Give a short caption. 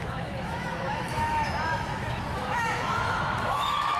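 Busy volleyball gym: balls thudding on the hard court floor and voices echoing in the large hall.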